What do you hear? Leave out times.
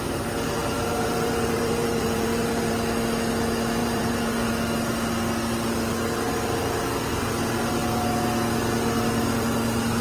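Steady hum of running machine-shop equipment.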